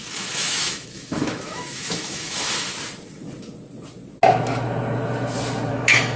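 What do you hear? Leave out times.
Kitchen handling sounds: a few soft rustles and one loud sharp click, like a cupboard or drawer.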